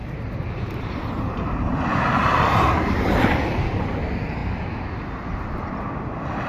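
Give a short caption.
Highway traffic.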